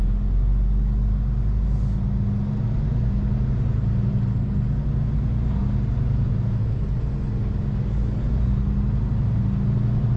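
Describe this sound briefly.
Kenworth T680 semi-truck's diesel engine heard from inside the cab, a steady low drone as the truck pulls away and accelerates onto the highway under heavy throttle.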